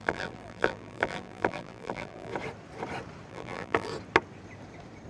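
Kitchen knife chopping vegetables on a bamboo cutting board: a series of irregular, separate taps of the blade on the wood.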